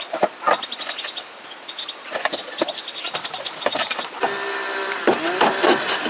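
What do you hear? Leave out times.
Scattered knocks and taps.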